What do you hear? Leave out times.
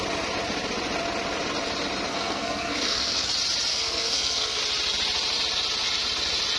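Homemade circular saw bench running steadily.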